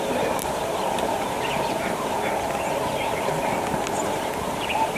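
Lions feeding on a buffalo carcass: steady tearing and chewing of meat, with one sharp crack about half a second in and a few clicks near the end.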